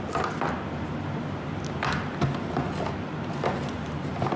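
Hard plastic clicks and knocks as the lids of a Scoopy Ice ice cream maker are set in place and turned to lock: several separate sharp taps, the loudest about two seconds in.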